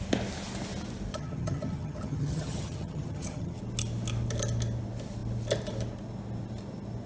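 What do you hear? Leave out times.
Small wrenches clicking and scraping on the carburetor fittings of a small scooter engine that is not running, a few sharp metallic clicks in all, over a low steady hum.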